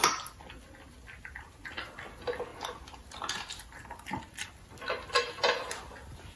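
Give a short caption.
Shiba Inu crunching dry kibble from a stainless steel bowl.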